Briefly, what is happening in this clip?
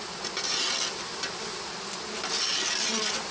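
A mass of package honeybees buzzing in a steady hum.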